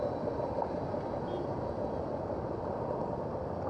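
Steady rumbling noise of an electric locomotive running slowly along waterlogged railway tracks, with a single sharp click about half a second in.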